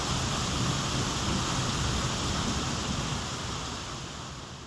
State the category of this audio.
Sound effects > Natural elements and explosions